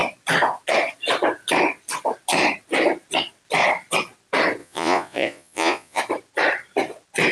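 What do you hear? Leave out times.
Bare feet striking foam floor mats while jogging in place with knees raised.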